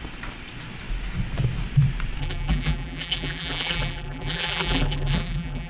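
A foil trading card pack wrapper being torn open and crinkled by hand, with two loud crackling rips about three and a half and four and a half seconds in after some softer handling.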